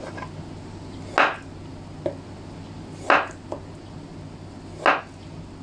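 Kitchen knife slicing through a boiled carrot and striking a wooden cutting board: three sharp knocks about two seconds apart, with faint ticks between them.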